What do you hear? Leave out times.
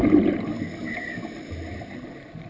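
Scuba regulator exhalations underwater.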